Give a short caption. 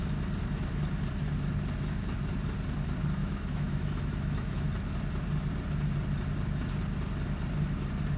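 Steady low mechanical hum, like an idling engine, running unchanged throughout.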